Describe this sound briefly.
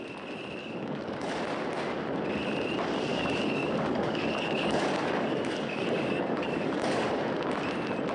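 Fireworks going off: a dense crackling full of sharp bangs.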